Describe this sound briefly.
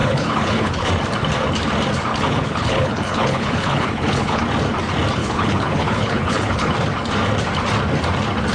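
Belt-driven horizontal milling machine taking a cut in a steel part with a side milling cutter: a steady cutting noise together with the running of the line shaft's flat leather belts and pulleys.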